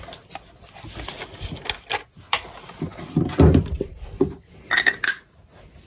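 Handling noise of a camera and metal lens adapters: light rubbing and small clicks, with one louder knock about three and a half seconds in and a few sharp clicks near the end.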